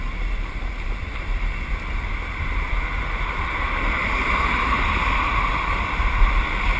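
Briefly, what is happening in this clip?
Wind rumbling on the microphone of a camera riding along on a bicycle.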